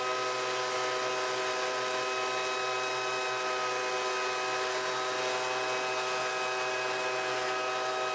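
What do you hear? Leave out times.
Homemade turbocharger-based gas turbine ('turbo stove') running steadily: a whine of several steady tones over a hiss.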